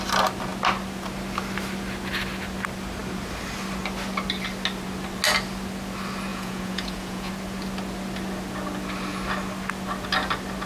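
Scattered clicks and light knocks of hands on the plastic body of a Tivax LSS505 desktop sewing machine as a thread spool is fitted onto the spool pin and the thread is drawn across the top, over a steady low hum. The sharpest clicks come about half a second in and about five seconds in.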